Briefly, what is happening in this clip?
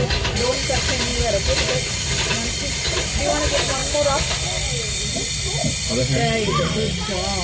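Water from a push-button faucet running over a hand and splashing into a stainless steel sink.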